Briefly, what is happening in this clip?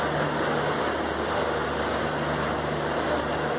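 Diesel engines of a standing train idling: a steady low rumble and hum.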